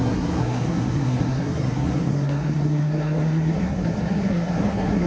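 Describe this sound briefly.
Car engine running at track speed under steady wind and road noise, its pitch slowly rising and falling as the throttle is applied and eased.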